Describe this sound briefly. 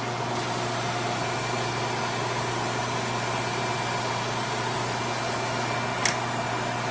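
Landis LCHH plain cylindrical grinder running under power.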